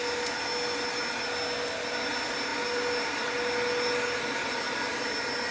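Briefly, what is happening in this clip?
Oreck XL upright vacuum cleaner running steadily while pushed back and forth over carpet: a constant motor whine over the rush of air, swelling and easing slightly with the strokes.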